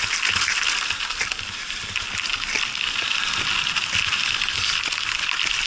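Bicycle tyres rolling over dry fallen leaves on grass: a steady crackling rustle with many small snaps.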